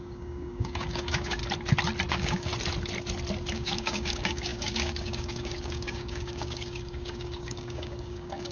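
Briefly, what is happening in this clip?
Water poured from a plastic bottle onto potted pepper and tomato seedlings, splashing on the leaves and soil.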